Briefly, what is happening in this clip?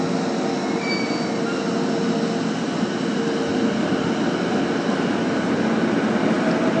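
Steady hum and rumble of a busy underground-style station platform with an electric commuter train standing idle at it, its onboard equipment humming, slowly growing a little louder.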